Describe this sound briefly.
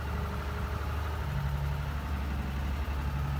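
Diesel engine of a Tata 1612 4x4 truck running steadily as the truck drives through a deep, flooded river, heard from inside the cab.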